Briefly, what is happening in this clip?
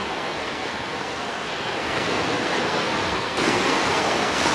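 Small surf breaking and washing up onto a sandy beach.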